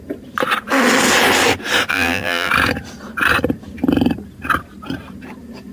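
Jaguar snarling: a loud, harsh snarl about a second in, then a run of short growling grunts about every two-thirds of a second.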